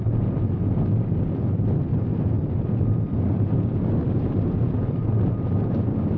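Wind buffeting the camera microphone, a steady low rumble, with a faint thin steady tone running through it.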